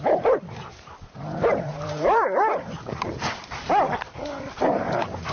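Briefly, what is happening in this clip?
Hunting dogs barking and yelping in short, irregular calls while they worry a caught animal. Some calls rise and fall in pitch.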